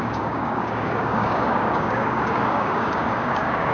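Steady noise of city street traffic.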